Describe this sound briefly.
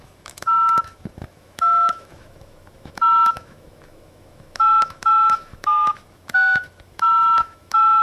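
Nokia mobile phone dialling a number: about eleven two-tone keypad beeps.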